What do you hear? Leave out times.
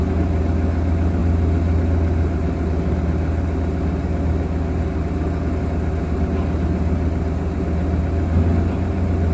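An engine idling steadily, heard from inside a vehicle cabin: a constant low hum that holds the same pitch and level throughout.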